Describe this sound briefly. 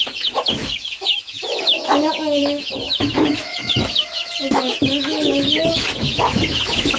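Domestic chickens clucking.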